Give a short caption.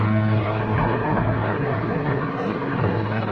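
Helicopter hovering with an underslung load: a steady, low rotor and engine drone that holds one pitch.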